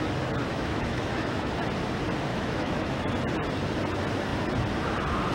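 Steady rushing outdoor noise of a busy city square beside a road, an even wash of sound with no distinct events.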